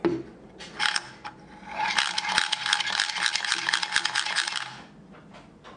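3D-printed push-down spinning top, wound by pressing its coil plunger, then whirring on a table: a few short knocks, then a dense, fast clicking rattle with a faint steady whine from about one and a half seconds in. The sound stops fairly abruptly about four and a half seconds in.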